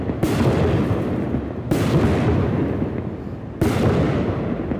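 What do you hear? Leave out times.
Black Cat 'American Summer' 36-shot consumer firework cake firing shot after shot.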